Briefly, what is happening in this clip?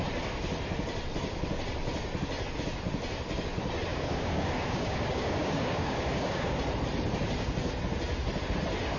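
WAP7 electric locomotive and its coaches passing at speed. The loud, steady rush of wheels on rail starts suddenly as the locomotive reaches the microphone.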